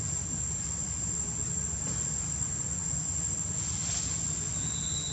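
Insects droning steadily at a high pitch over a constant low rumble, with a brief faint higher tone about five seconds in.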